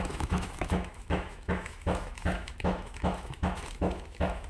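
Plastic zip-top bag rustling as its seal is pressed shut, over a steady ticking of about two and a half clicks a second.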